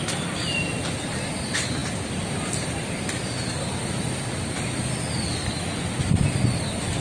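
Outdoor park ambience: a steady low background noise with a few faint bird chirps, a steady high tone and some light ticks. Two low thumps stand out near the end.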